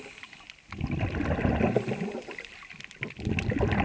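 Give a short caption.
Underwater bubble noise from a diver's breathing.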